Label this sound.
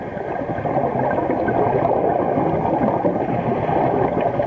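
scuba bubbles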